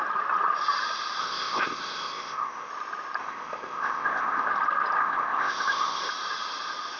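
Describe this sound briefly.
Scuba diver breathing through a regulator underwater.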